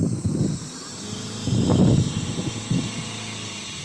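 Road traffic: vehicle noise with a steady high hiss and uneven low rumbles.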